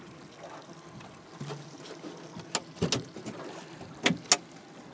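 A few sharp knocks and thumps from a storage hatch lid on an aluminium boat's raised rear deck being lowered shut and handled, in two pairs about a second and a half apart. Under them is a low, steady background of wind and water.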